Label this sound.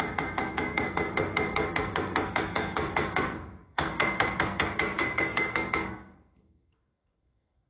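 chisel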